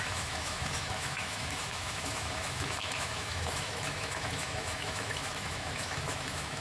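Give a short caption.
Raw Nendran banana slices deep-frying in hot oil, freshly added: a steady sizzle with scattered sharp pops and crackles.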